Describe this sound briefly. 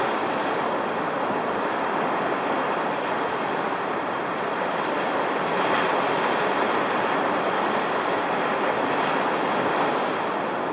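Rough surf whipped up by a strong cold front, breaking continuously at the water's edge, with wind buffeting the microphone.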